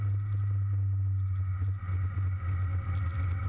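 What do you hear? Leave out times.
Kawasaki Z750 inline-four motorcycle engine running on the move, with a loud low rumble over it, typical of wind on an onboard microphone.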